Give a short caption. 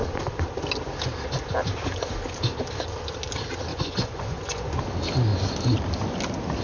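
Newborn beagle puppies suckling at their mother, small wet smacking clicks scattered throughout.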